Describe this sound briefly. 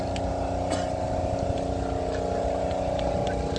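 An engine running steadily with an even drone.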